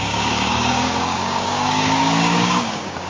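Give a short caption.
Suzuki V-Strom DL650's V-twin engine running under a steady rush of wind and road noise while riding.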